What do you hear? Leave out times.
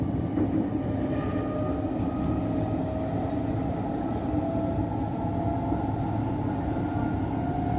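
Singapore MRT train in motion, heard from on board: a steady rumble of wheels and running noise.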